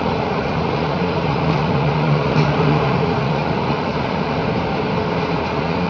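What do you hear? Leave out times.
Passenger train rolling slowly into a station, heard from the side of the train: a steady running rumble and rush of air.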